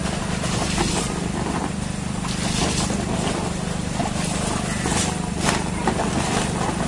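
An elephant husking a coconut with its tusk and trunk: faint scattered crackles and snaps of fibrous husk tearing, over a steady low motor-like hum.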